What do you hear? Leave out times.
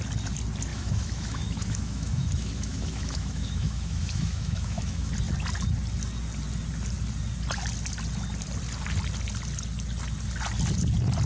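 Hands digging and scooping through wet mud in shallow water.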